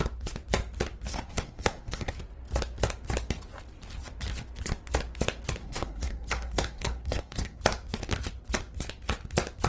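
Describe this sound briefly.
Tarot cards being hand-shuffled overhand.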